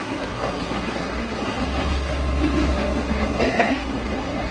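Container freight train running away along the track, its wagon wheels rolling over the rails. A low rumble comes in about two seconds in.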